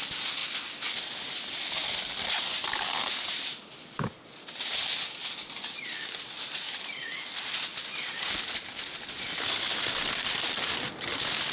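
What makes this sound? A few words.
foil crumpling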